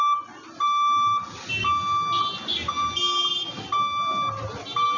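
Level crossing warning buzzer sounding a steady, evenly pitched beep about once a second, each beep a little over half a second long, signalling that the gate is closed for an approaching train.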